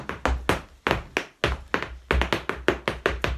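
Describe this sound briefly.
Irish dance hard shoes (heavy shoes) beating out a hornpipe step on a floor mat.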